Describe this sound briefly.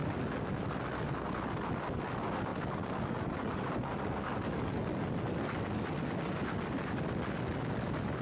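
Steady wind rush over the microphone of a BMW R nineT ridden at speed, with the motorcycle's boxer-twin engine running underneath, its note shifting slightly through the bends.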